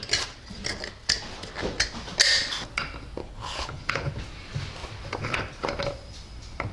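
John Deere B engine pistons and connecting rods handled and fitted together on a workbench: irregular metal clicks and clinks, with a louder clank about two seconds in.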